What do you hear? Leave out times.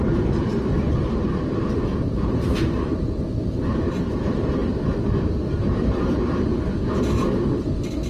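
RER B commuter train heard from inside the driver's cab, with a steady rumble as it runs through a tunnel into an underground station.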